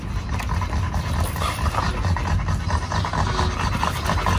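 A dog panting rapidly and steadily.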